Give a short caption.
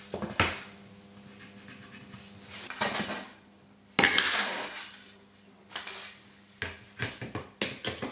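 Wooden floorboards being handled and laid onto underlay: scattered knocks as boards are set down and pushed together, with short sliding scrapes.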